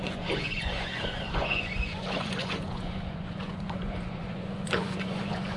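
Steady low hum of a small boat's motor, holding one pitch throughout, over wind and water noise, with a sharp click about five seconds in.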